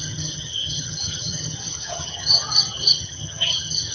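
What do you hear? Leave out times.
Crickets and other night insects chirping: a steady high trill, with shorter groups of chirps coming and going over it.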